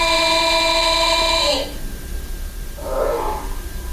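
A steady held pitched tone with several overtones, starting suddenly and lasting almost two seconds, followed about three seconds in by a brief fainter sound, from audio played back through a computer audio-stretching app.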